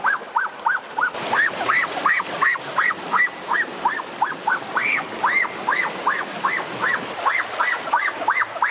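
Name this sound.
animal calls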